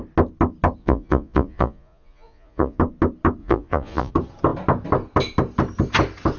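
Knuckles knocking rapidly on a door, about four knocks a second. The knocking stops for about a second near the middle, then goes on, growing fainter toward the end.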